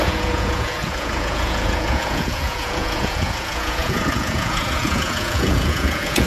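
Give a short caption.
Diesel engine of an Iveco 72C17 truck running steadily, with a low rumble and a faint steady hum.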